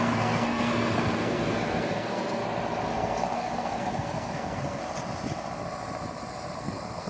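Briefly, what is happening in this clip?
John Deere 6430 tractor's diesel engine running steadily under load as it pulls a disc ridger through ploughed soil. It passes close.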